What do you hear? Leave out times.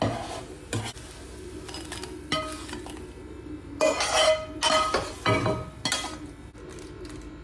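Plastic slotted spatula scraping and knocking against a nonstick frying pan as fried pancake strips are lifted out.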